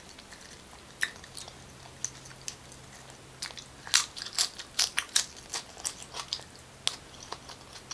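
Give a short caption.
Close-miked eating sounds: wet chewing and biting of raw salmon.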